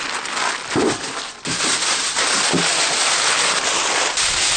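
A plastic bag crinkling and rustling as it is handled, a dense crackle with a few soft knocks.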